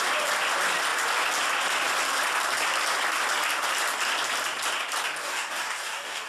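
Audience applauding, the clapping dying away over the last few seconds.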